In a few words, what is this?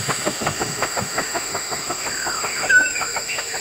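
cricket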